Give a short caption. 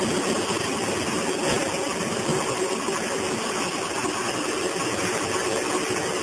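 Grape destemming and pressing machinery running with a steady mechanical hum and a few faint, constant whining tones.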